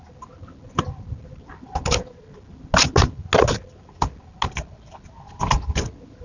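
Putty knife scraping and dabbing thick wall putty onto a pillar in about a dozen short, separate strokes at an uneven pace, the loudest few just past the middle.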